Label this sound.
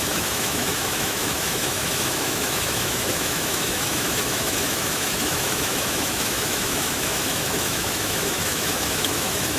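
engine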